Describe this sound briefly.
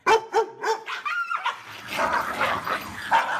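Dogs barking in rapid runs of sharp, loud barks.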